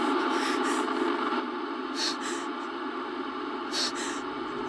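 Steady hissing drone from a television showing a distorted, static-filled picture, with a woman's short, frightened breaths about four times over it.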